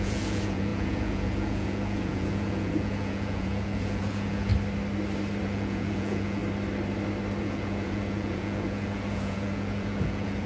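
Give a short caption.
Steady motor hum of a CATLINK self-cleaning litter box as its globe-shaped drum slowly rotates.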